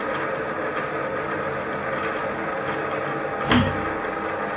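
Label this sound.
drill press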